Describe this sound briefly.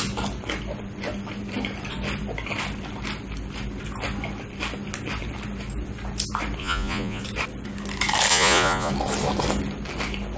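Close-miked eating.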